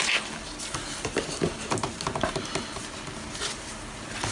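Paper handling on a table: the pages of a glossy booklet turning and sheets being shifted. One sharp rustle comes right at the start, then scattered light rustles and taps.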